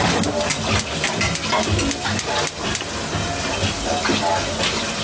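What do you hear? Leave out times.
Butter sizzling in a small saucepan.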